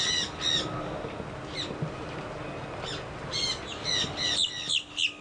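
Caged green parrots squawking: a string of harsh, shrill calls, ending in four loud squawks in quick succession near the end.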